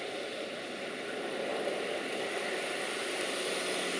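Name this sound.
jet airliner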